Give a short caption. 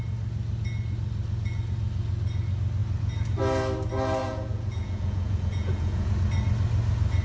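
CSX freight diesel locomotives approaching and passing, with a low engine rumble that grows louder.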